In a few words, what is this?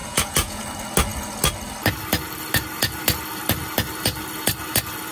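hammer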